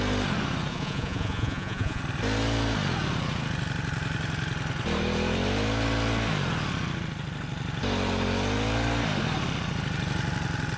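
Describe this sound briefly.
Power ice auger's small engine running at steady high revs as it drills through the ice.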